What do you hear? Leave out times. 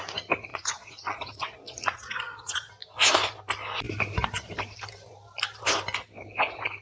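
Close-miked eating of quail curry and rice by hand: chewing and wet mouth sounds, broken by irregular sharp clicks and smacks as fingers tear and gather the food. A faint steady low hum runs underneath.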